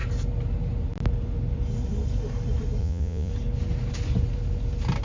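Steady low rumble of a bus's engine and road noise heard from inside the moving bus, with a faint steady hum over it and a few light clicks.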